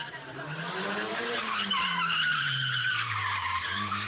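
Nissan Silvia S14 drifting, its rear tyres squealing steadily on asphalt while the engine revs climb, drop back and climb again near the end.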